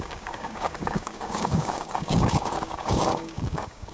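Chromag Stylus steel hardtail mountain bike descending a rocky dirt trail: tyres crunching over loose stones and the bike clattering and rattling with each knock. The clatter is busiest from about one and a half seconds in until shortly before the end.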